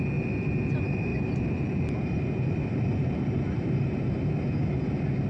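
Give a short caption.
Steady cabin noise of a Boeing 787 Dreamliner at cruise altitude: a loud, even rush weighted low.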